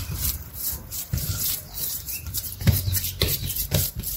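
Hands rolling and pressing a ball of coarse semolina dough on a plate: faint rubbing with a few soft pats, one a little louder near the middle.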